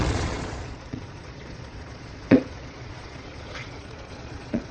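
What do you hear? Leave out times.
Chopped steak, onions and green peppers sizzling steadily in a skillet as they simmer.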